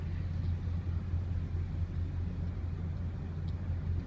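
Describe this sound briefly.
Engines of the Kobe Concerto cruise ship giving a steady, deep hum as it moves slowly through the water.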